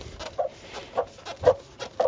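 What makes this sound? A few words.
fuel filter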